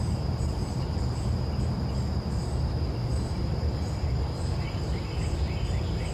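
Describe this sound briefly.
Crickets and other insects chirping without pause.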